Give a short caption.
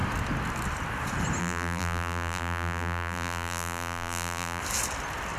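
Steady outdoor riverbank noise of wind and water.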